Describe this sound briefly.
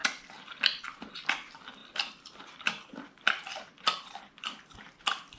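Close-up eating sounds: wet chewing and lip smacks throughout.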